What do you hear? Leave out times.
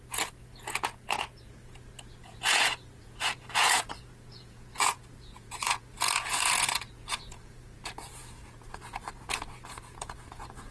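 Fingers tapping, scratching and rubbing on a cardboard matchbox of extra long safety matches: an irregular run of sharp taps and short scrapes, louder in a few clusters.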